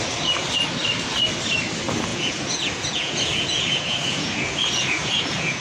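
A small bird chirping: a string of short, high notes, a few a second, some falling slightly in pitch, over steady background noise.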